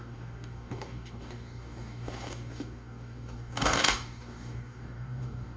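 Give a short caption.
Cardboard card boxes and packaging being handled at a desk: small clicks and light rustles.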